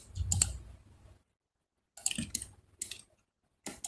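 Computer mouse and keyboard clicks: scattered short, sharp clicks with quiet gaps between, several close together about two seconds in.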